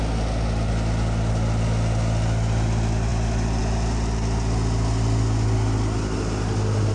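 Tractor diesel engine running steadily as it drives a grain thresher, its drum and fan adding a continuous whirring rush with a steady low hum.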